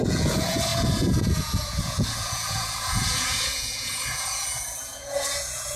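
Mikado Logo 600SX electric radio-controlled helicopter flying low, its motor and main rotor giving a steady whine. Low rumbling on the microphone dies down about one and a half seconds in.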